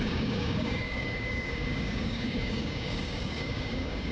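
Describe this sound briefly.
ETR 204 electric multiple unit running past along the station platform: a steady rumble of wheels on rails.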